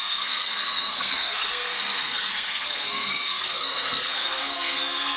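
High-speed electric motor running steadily: a rushing hiss under a high whine whose pitch wavers slightly.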